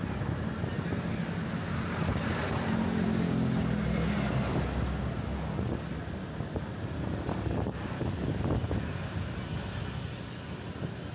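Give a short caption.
Road and traffic noise heard from a motorcycle riding through city streets: a continuous engine and tyre rumble with cars and other vehicles around.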